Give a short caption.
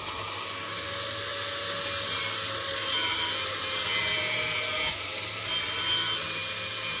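Knife blade being ground on a powered grinder: a harsh scraping hiss in long passes, with brief breaks where the blade comes off the wheel. Under it the grinder motor hums, its pitch dipping and rising as the blade is pressed on.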